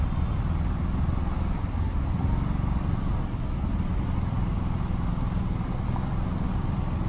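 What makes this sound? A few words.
motorcycle engine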